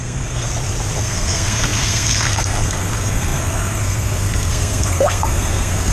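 A small fish splashing and thrashing at the water's surface as it is reeled up beside a kayak, with water trickling and dripping.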